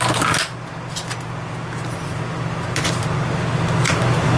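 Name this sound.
knife on toast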